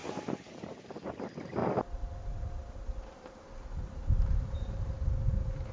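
Outdoor street ambience: an even hiss of noise with a few light clicks. About two seconds in, this gives way to wind rumbling on the microphone with a faint steady hum.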